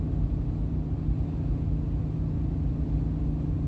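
A car driving at a steady speed, heard from inside the cabin: an even rumble of engine and tyre noise with a constant low hum.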